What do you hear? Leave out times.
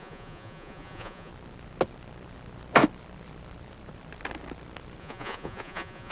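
Scattered sharp clicks and knocks.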